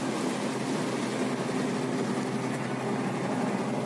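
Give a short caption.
Diesel engine of a motor grader running steadily as it levels a crushed-stone road base.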